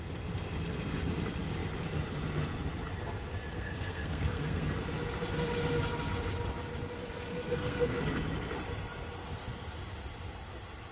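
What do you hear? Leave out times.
Passenger coaches of a train rolling past on the rails with a steady rumble.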